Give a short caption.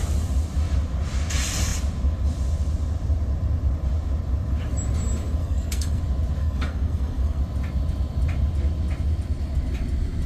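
Freight train of covered hoppers and tank cars rolling past: a steady low rumble of the cars and wheels, with scattered clicks and clanks and a few brief faint squeals.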